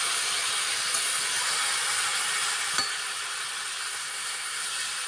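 Hot wok of yardlong beans sizzling with a steady hiss as a little water hits the hot pan, gradually getting quieter; a single light knock about three seconds in.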